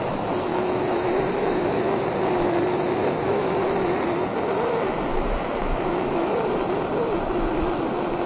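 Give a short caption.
Handheld jet torch burning steadily, a loud hiss with a low wavering note, as it heats a kanthal microcoil to close up the wraps.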